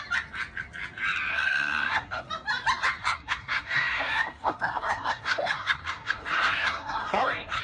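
Husky screaming and yowling in rapid shrill bursts, with two longer drawn-out screams about one and a half seconds in and near the end.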